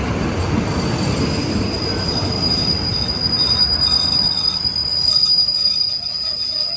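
A State Railway of Thailand passenger train slowing as it rolls in along the platform. Its low rolling rumble fades gradually while a steady high-pitched wheel and brake squeal runs on from about a second in.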